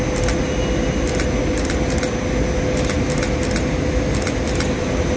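Train rolling slowly, a steady rumble and hum with about ten light, irregular metallic clicks.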